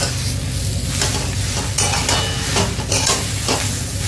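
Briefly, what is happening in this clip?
Steel spatula scraping and knocking against a non-stick kadai at irregular intervals as dry, crumbly besan-coated capsicum is stirred and turned, over a light sizzle of the oil.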